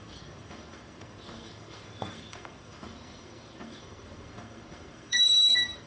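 Handheld gas leak detector beeping as it powers up: a loud, high beep about five seconds in, lasting half a second, with a short second beep right after. A faint short beep comes earlier, over faint regular ticking.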